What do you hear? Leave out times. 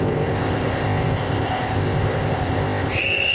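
Steady low rumble of an LHB Vistadome coach rolling slowly out along the platform, heard from inside the coach.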